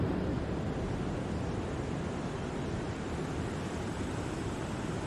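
Wind blowing across the microphone: a steady, low rushing rumble.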